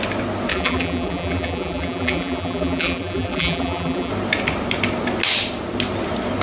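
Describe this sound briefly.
Hands working a metal jubilee clip (worm-drive hose clamp) on a corrugated plastic washing-machine drain hose while loosening it: scattered small clicks and rustles.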